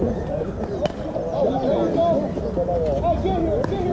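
Many voices of players and onlookers talking and calling out, with one sharp crack about a second in: a softball bat hitting the ball.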